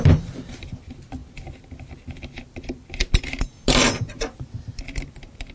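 Clicks and clacks of a steel DeWalt oscillating-tool blade being handled and fitted into the quick-change blade clamp on a Milwaukee M18 multi-tool head. A loud clack comes right at the start, then scattered light ticks, with a sharper click and a short rattle about three to four seconds in.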